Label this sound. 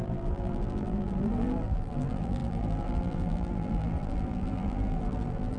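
skid steer engine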